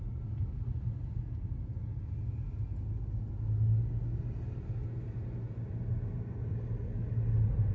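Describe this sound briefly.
Car cabin noise while driving: a steady low rumble of engine and tyres on the road, swelling and easing a little through the curves.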